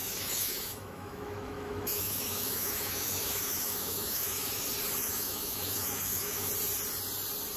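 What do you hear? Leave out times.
Paint spray gun hissing steadily as clear coat is sprayed onto a motorcycle fuel tank.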